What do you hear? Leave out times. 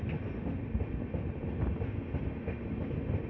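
Passenger train running at speed, heard from an open coach door: a steady, loud rumble of wheels on the rails, with scattered clicks as the wheels pass over rail joints.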